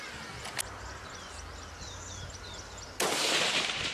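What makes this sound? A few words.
rifle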